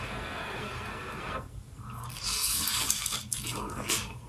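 Biting into and chewing a fried chicken pot pie egg roll close to the microphone, its crisp fried wrapper crunching and crackling. The crunching is densest in the second half.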